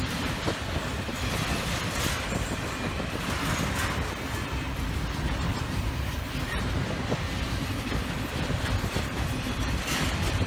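Train rolling past: a steady, loud low rumble of railroad cars with scattered clicks from the wheels on the rails.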